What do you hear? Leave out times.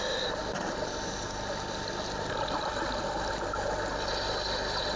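Underwater scuba ambience: divers' exhaled bubbles from their regulators gurgling and gushing in repeated bursts over a steady hiss, with a few sharp knocks.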